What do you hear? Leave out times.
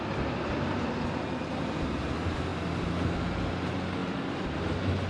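Ram 3500 pickup truck pulling a loaded boat trailer slowly up a ramp: steady engine and road noise.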